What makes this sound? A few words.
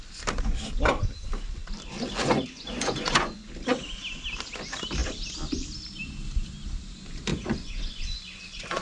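boat gear handling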